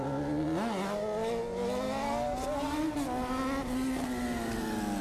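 Honda CB1000R inline-four engine with an open exhaust, pulling under throttle: a brief jump in pitch about half a second in, then the revs climb for a couple of seconds and slowly fall away.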